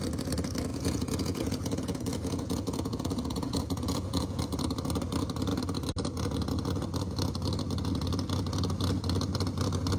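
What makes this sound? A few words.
car engine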